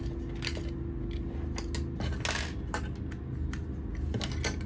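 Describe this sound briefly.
Plastic handling noise from a Genius gamepad being taken apart on a wooden table.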